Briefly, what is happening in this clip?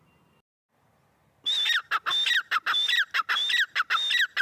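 Grey francolin calling.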